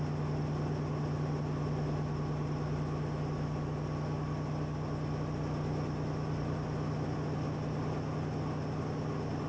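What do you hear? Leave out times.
Historic Ganz-built Árpád diesel railcar heard from its driving cab while running at speed: a steady engine drone over wheel-on-rail noise.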